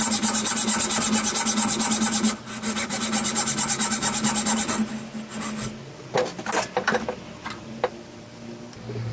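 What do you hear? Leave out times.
Thin hand saw blade sawing quickly back and forth through the protruding end of a wooden hammer handle, trimming it flush with the head.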